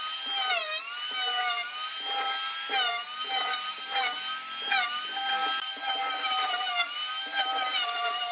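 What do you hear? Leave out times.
Handheld electric planer shaving a wooden tabletop, its motor whine dipping in pitch over and over as the blades bite into the wood and recovering between passes.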